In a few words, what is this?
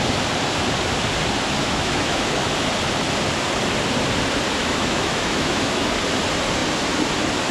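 waterfall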